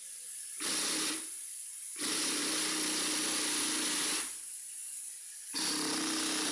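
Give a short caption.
Cordless reciprocating saw cutting through a black plastic exhaust part, its blade running loud and steady.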